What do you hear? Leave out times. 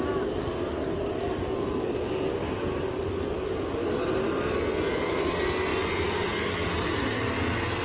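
Vehicle engines running on a race circuit, several pitches sliding up and down at once, over a steady low rumble.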